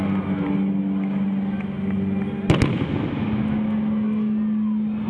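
Aerial firework shells bursting overhead with sharp bangs, one about two seconds in and one near the end, over a steady low drone.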